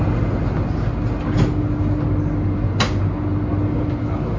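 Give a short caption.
Alstom Metropolis C830C metro train running through a tunnel, heard from inside the front car: a steady rumble of wheels and running gear with a constant low hum.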